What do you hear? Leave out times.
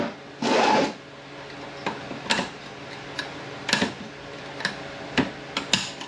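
Steel parts of a 4F50N automatic transaxle (drums, planetary gear sets, clutch plates and washers) clinking and clanking against each other and the workbench as they are pulled apart and set down, in irregular sharp knocks.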